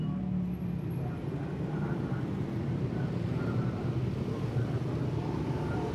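Steady low rumble of a running motor vehicle engine and road noise.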